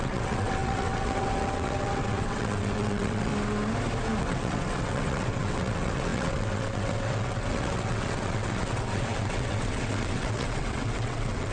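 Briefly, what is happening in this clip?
Porsche 968's 3.0-litre four-cylinder engine heard from inside the race car's cabin at full throttle.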